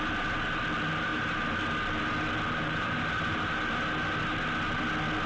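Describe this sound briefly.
Honda GL1800 Gold Wing's flat-six engine and road noise at a steady cruise, a loud, constant drone with a few steady tones.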